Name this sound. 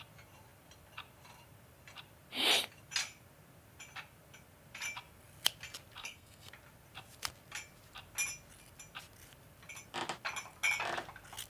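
teacups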